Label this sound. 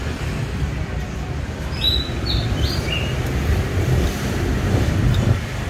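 bird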